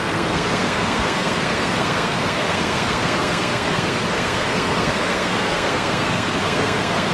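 Steady, even rushing hiss with no breaks.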